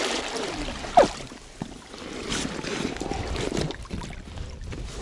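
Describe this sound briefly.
Oars dipping and pulling through rippled river water as an inflatable boat is rowed, with splashes and occasional sharp knocks, over wind on the microphone.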